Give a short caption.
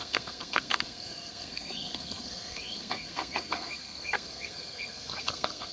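Dusk wildlife chorus in a marshy meadow: insects drone steadily at a high pitch over a lower frog chorus, while birds call now and then with quick series of chirps and rising whistles.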